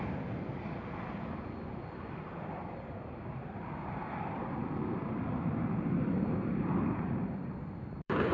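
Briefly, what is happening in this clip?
Jet noise from an F-22 Raptor's two F119 afterburning turbofans as the fighter flies overhead.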